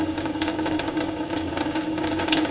Sound effects > Objects / House appliances
Water dripping into the sink recorded with contact microphone
contact, dripping, leaf-audio, low-frequency, microphone, sink, water